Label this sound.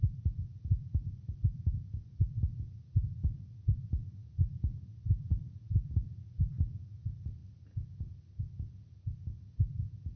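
pulsing sound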